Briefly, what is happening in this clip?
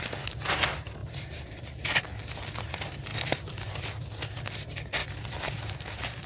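A dry, gritty clod crushed and crumbled between bare hands: continuous crunching and crackling with many sharp snaps as pieces break off, and grit pouring onto the dusty floor. A steady low hum runs underneath.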